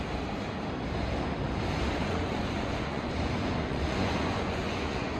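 New York City Subway R211 train rolling into the station as it arrives, a loud steady rumble of wheels and running gear.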